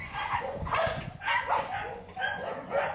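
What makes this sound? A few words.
dog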